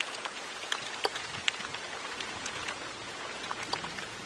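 Steady rain falling, with individual drops ticking sharply and irregularly close by.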